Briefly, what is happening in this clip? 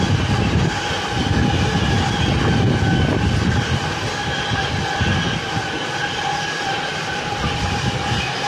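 Freight train of intermodal container wagons hauled by electric locomotives passing close by.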